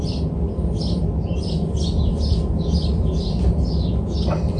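A small bird chirping over and over, short high calls about two or three a second, over a low steady background. A light knock near the end.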